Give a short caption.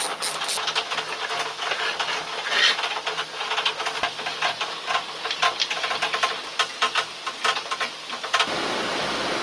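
Hand work on the metal parts of an old power tool: a screwdriver turning screws, with many small metal clicks and rattles as parts are fitted, broken by cuts between clips.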